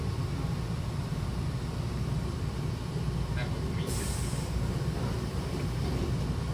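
Train's pneumatic double sliding doors closing: a short hiss of air about three and a half seconds in as the doors start to move, then a knock near the end as the two leaves meet, over the steady low hum of the stopped train.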